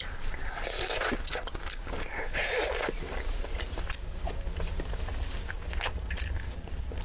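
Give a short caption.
A person biting into, tearing and chewing steamed chicken leg meat close to the microphone, a steady string of bites and chewing sounds over a low hum.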